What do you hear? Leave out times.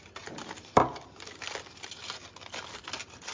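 Aluminium foil crinkling and rustling as it is peeled off a small tin of beard butter.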